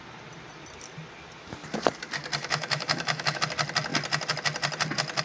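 Black domestic sewing machine stitching fabric, starting about one and a half seconds in with a fast, even clatter of the needle mechanism over a low hum.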